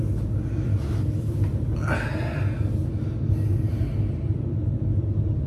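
Steady low hum of room noise, with a short breathy sound about one and a half seconds in and a faint click near the end.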